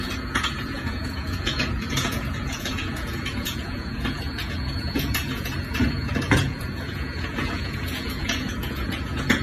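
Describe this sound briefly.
Crackling campfire sound from a bonfire video played back through the room's speakers: irregular sharp pops and snaps over a steady low hum.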